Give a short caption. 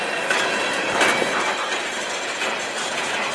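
Freight train cars, covered hoppers and boxcars, rolling past on steel wheels.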